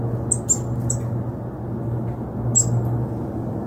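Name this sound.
songbird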